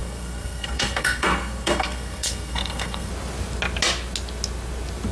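Go stones set down and picked up on a board as a line of play is laid out: about ten sharp, irregular clicks, the clearest about a second in, near the middle and about four seconds in.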